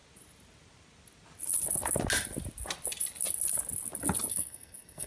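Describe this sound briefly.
A Ragdoll kitten pouncing on and batting a wand toy.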